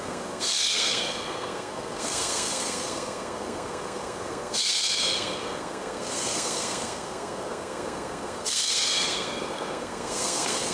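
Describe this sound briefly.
A man breathing hard through his mouth while lifting dumbbells in a chest fly.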